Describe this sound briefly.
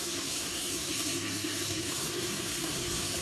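Gravity-feed compressed-air spray gun hissing steadily as it sprays matte black paint onto a motorcycle fork leg, over a steady low hum.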